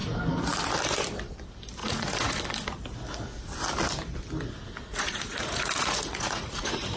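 Clear plastic bags of diamond painting drills crinkling as they are handled and set down, in several short bouts.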